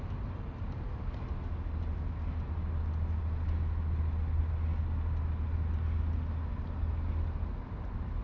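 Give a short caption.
Steady low outdoor rumble over a soft background hiss, with no distinct events.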